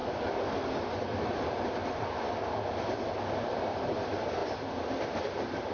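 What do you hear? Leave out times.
Passenger train coach running along the track, with a steady rolling noise of wheels on rails, heard from the rear of the train.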